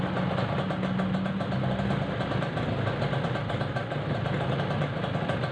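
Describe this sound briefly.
Two single-cylinder two-stroke motorcycle engines, a Kawasaki Ninja 150 R and a Yamaha RX-King, idling together at a steady, even level.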